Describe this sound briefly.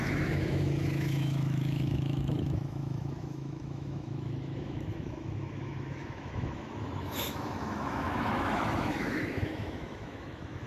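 Road traffic passing: several vehicles go by one after another, their engine and tyre noise swelling and fading.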